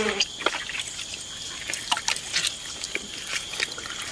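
Capybaras wading through mud and shallow water: irregular small splashes and wet squelching steps, over a steady high-pitched drone.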